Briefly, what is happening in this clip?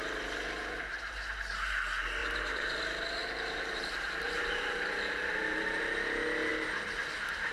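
Rental go-kart's small engine running hard around a tight indoor track. The engine note climbs on each short straight and drops away into each corner, several times over. Tyres squeal through the turns, with a few sharper squeals.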